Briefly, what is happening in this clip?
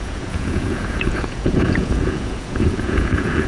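Muffled underwater sloshing and rumbling of moving water around a submerged action camera, with a few faint clicks.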